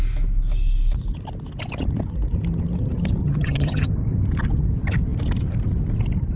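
Low rumble of a car driving, heard from inside the cabin, with scattered light clicks and rustles. About a second in, the steady hum drops out abruptly and the rumble turns rougher.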